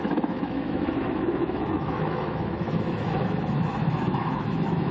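Mil Mi-8 helicopter in flight: the steady rumble of its rotor and twin turbine engines.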